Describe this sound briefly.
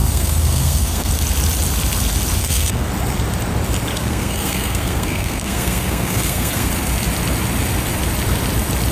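Wood fire burning in a small portable box stove with a chimney pipe: a steady low rush of the fire drawing.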